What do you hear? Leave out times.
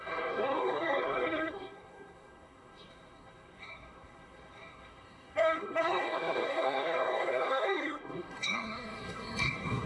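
New Jersey Transit commuter train sounding its horn in two long blasts as it approaches.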